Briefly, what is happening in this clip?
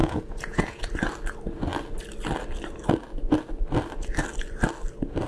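Shaved ice dusted with matcha powder crunched and chewed close to a clip-on microphone.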